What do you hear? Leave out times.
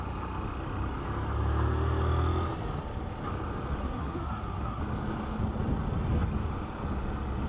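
Motorcycle engine running as it is ridden at low speed through city streets, its note swelling and easing with the throttle.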